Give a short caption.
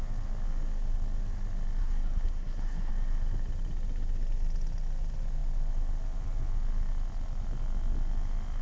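A steady low rumble.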